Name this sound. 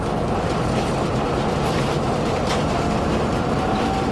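diesel locomotive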